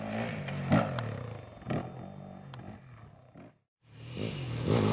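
Yamaha WR450F's single-cylinder four-stroke engine revving up and down as the dirt bike is ridden off road. The sound fades, cuts out completely for a moment about four seconds in, then comes back louder.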